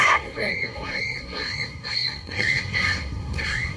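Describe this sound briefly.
A flock of gulls calling, many short arched cries one after another.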